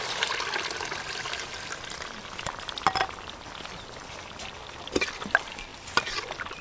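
Liquid poured into a hot wok of frying paste, sizzling and bubbling, while a metal spatula stirs and scrapes against the pan. Several sharp clicks of the spatula on the wok come in the middle of the stretch.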